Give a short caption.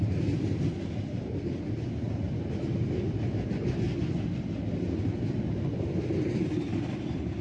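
A long freight train of container and tank-container wagons rolling past close by, with steady wheel-on-rail noise.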